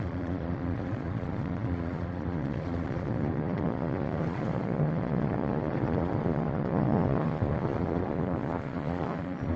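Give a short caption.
A riverboat's engine running steadily with a low hum, under a rushing wash of wind on the microphone.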